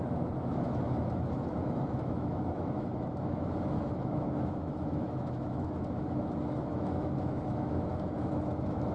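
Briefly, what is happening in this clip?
Steady road and engine noise of a vehicle travelling at speed along a highway, an even rumble without breaks.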